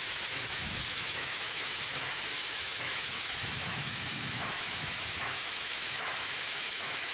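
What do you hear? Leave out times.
Nickel Plate Road No. 765, a 2-8-4 Berkshire steam locomotive, working hard at slow speed.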